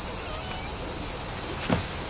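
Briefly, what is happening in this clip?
Steady high-pitched insect chirring in the background.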